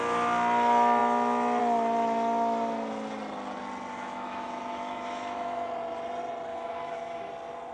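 Engine of a large radio-controlled Polikarpov Po-2 scale model biplane flying past overhead: a steady droning note, loudest about half a second in, whose pitch drops around two and a half seconds in as the model passes, then fading as it flies away.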